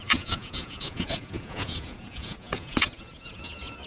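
Two sharp clicks, one just after the start and one about three seconds later, over a faint outdoor background with a faint high whistling call near the second click.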